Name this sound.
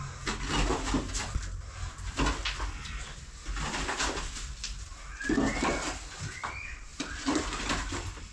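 rake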